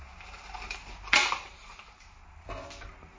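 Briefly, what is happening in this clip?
Handling noise at a stopped metal lathe: a few separate metal clicks and knocks.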